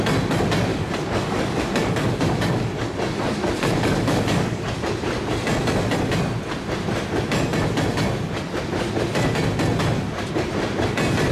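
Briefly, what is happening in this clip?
Empty steel-wheeled coal cars rolling past over a girder bridge: a steady heavy rumble with a continual rapid clicking and clacking of wheels over the rail.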